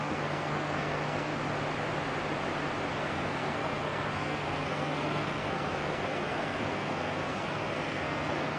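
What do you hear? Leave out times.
Steady wind noise on the microphone over the continuous hum of a container ship's machinery.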